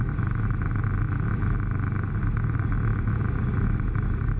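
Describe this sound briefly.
Motorcycle engine running at a steady cruising speed, with wind and road noise on the microphone.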